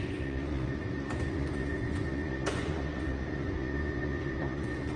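A steady mechanical hum over a low rumble, with two short crackles of the vinyl wrap film being handled, one at the start and one in the middle.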